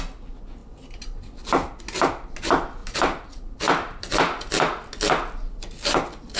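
Chef's knife slicing an onion thinly on a wooden cutting board: a steady run of sharp knife-on-board chops, about two a second, after a brief pause near the start.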